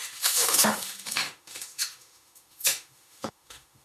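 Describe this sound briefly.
Hand file rasping a block of wood clamped in a bench vise.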